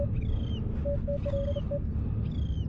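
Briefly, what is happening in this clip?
Metal detector beeping in short, irregular runs of one mid tone as it is swept over a target.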